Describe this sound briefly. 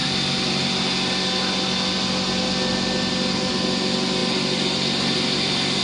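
Esse-Effe sliding-table panel saw ripping a paulownia log slab lengthwise with its circular blade.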